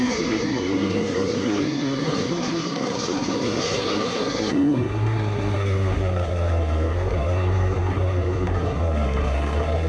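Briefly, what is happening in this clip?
Suzuki RM-Z250 motocross bike's single-cylinder four-stroke engine running as it rides a dirt trail, picked up by a camera mounted on the bike.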